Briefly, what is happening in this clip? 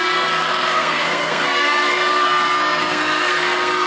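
John Deere 333G compact track loader's diesel engine running, its pitch rising and falling as it drives.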